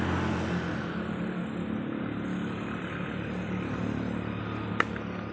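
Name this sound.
vehicle engine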